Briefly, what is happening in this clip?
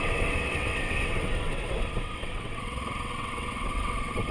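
A vehicle's engine running steadily while driving along a gravel forest road.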